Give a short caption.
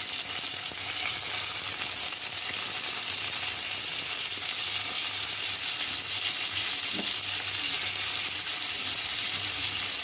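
Chopped onions and cumin seeds frying in hot oil in a metal kadai, a steady sizzle throughout. In the latter part a spoon stirs the onions, scraping and clinking against the pan.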